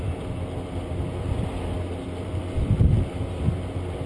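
Scooter engine running steadily while riding, with wind on the microphone. A brief low thump comes about three seconds in.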